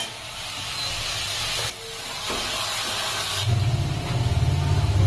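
Food sizzling in a pan, a steady hiss. About two-thirds of the way in, a loud low pulsing hum joins it.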